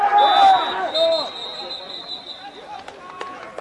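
Distant shouts from players and spectators across an American football pitch as a run is tackled. A thin steady whistle sounds for about two seconds from about half a second in, the referee's whistle ending the play.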